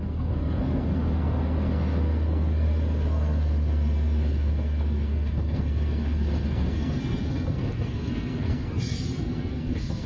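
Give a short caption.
An electric locomotive passes close by, its horn cutting off just as it arrives.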